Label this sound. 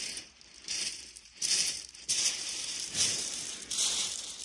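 footsteps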